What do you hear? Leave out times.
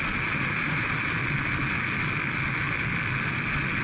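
Steady rush of wind over the camera microphone of a bicycle ridden at about 22 to 27 mph, with road and tyre noise beneath.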